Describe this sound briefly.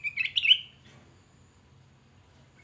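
Ruby-throated bulbul (kutilang emas) singing.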